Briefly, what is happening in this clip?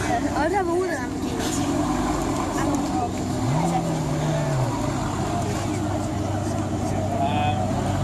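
Lamborghini Murciélago's V12 engine running at low speed as the car creeps forward.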